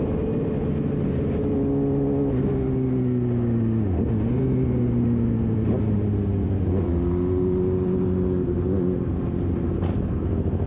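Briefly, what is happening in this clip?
Motorcycle engine under way, its pitch climbing through each gear and dropping sharply at each shift, over steady wind noise.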